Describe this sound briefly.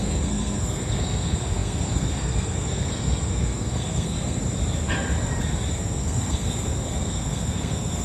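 Outdoor evening ambience.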